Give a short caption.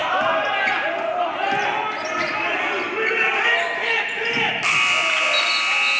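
Basketball being dribbled and bouncing on a hardwood gym floor amid players' and coaches' voices, all echoing in a large hall.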